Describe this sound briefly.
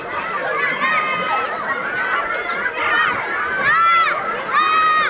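Several people's voices, chiefly high children's voices, talking and calling out over one another without clear words.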